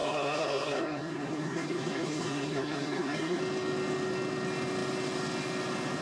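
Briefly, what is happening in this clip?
Union Pacific diesel locomotives approaching with their rumble building.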